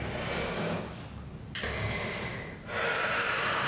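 A woman breathing audibly: three breaths, the second beginning sharply, the third the loudest and longest, starting about three seconds in.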